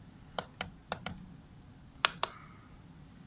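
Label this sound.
clicks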